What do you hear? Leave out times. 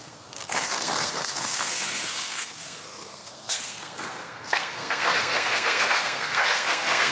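Rough scraping of a hard object across the surface of a vinyl plank in a scratch test.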